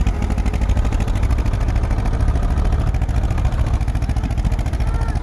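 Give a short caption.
Two diesel tractors, an Escort 335 and a Sonalika Sikandar 52 HP, running at full throttle under heavy load as they pull against each other in a tug-of-war. The engines keep up a loud, steady, fast beat throughout.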